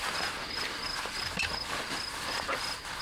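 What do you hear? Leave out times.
A cricket chirping in a steady, evenly pulsed high trill, with a few sharp taps and rustles as cloth and leather are handled on a work mat.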